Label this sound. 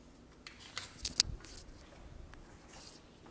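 marker writing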